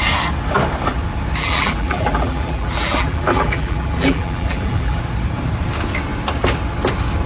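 Adjustable pliers gripping and turning an oil filter housing cap to tighten it, with short scraping rasps and scattered light clicks; a sharp click about half a second in is the loudest.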